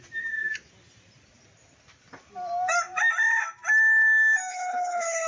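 Common myna giving a short whistle, then, about two and a half seconds in, a loud call of a few quick notes followed by two long held notes, the last one slightly lower and sliding down at its end.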